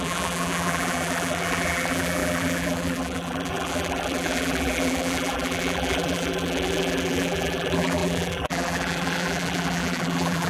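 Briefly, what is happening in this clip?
John Deere 2038R compact tractor's three-cylinder diesel engine running steadily during front-loader work.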